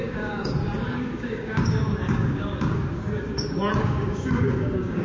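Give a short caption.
Basketball bouncing on a hardwood gym floor during game play, with many short knocks, mixed with players' and onlookers' voices, all echoing in a large gym.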